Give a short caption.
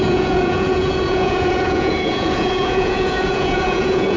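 CSX empty coal train passing.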